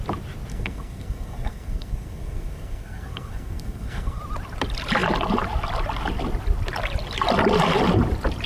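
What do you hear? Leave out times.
Double-bladed kayak paddle strokes swishing and splashing through the water, in two runs of strokes with a quieter pause between them; the later strokes are louder.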